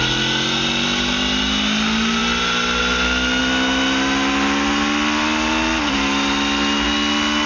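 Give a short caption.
Aprilia Tuono V4 R's V4 engine through a full titanium Akrapovic Evo exhaust with carbon-fibre can, riding under load.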